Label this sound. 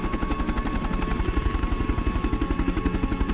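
helicopter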